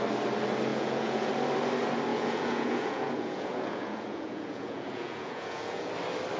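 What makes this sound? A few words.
race car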